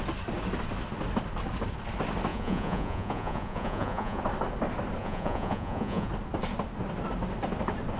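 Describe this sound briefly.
Steady rumble and rattle of a restored late-1800s narrow-gauge passenger coach rolling along the track, its wheels clicking over the rails, heard from aboard the train.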